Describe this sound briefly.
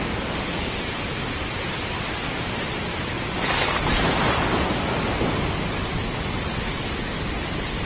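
Thunderstorm at sea: a steady hiss of heavy rain and ocean surf, with thunder cracking and rumbling about half a dozen times.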